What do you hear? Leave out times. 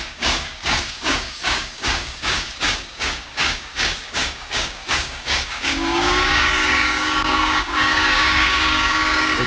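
Steam locomotive working past: a steady rush of steam and running noise.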